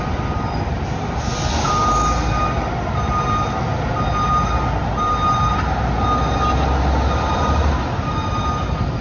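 Chicago Fire Department heavy rescue squad truck reversing: its backup alarm beeps about once a second over the low rumble of its idling diesel engine. There is a short hiss of air about a second in, just before the beeping starts.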